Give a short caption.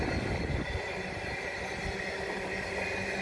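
The Ghan passenger train passing close by.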